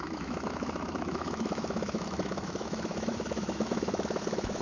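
Bow-mounted electric trolling motor running steadily, a motor hum with a fast, even pulse. It cuts off abruptly near the end.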